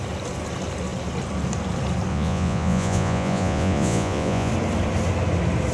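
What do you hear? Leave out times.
A small creek runs steadily over rocks.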